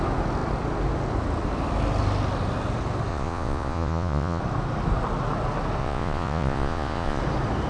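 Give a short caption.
Street traffic.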